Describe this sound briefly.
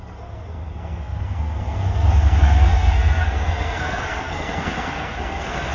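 Long Island Rail Road train passing.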